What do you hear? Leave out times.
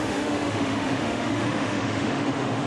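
Steady mechanical rumble with a constant low hum, even in level throughout.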